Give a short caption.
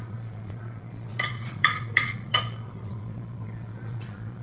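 Metal fork scraping and clinking against a plate while scooping macaroni.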